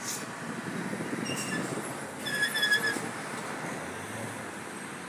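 Steady rushing airport apron noise with a short high-pitched squeal about two and a half seconds in.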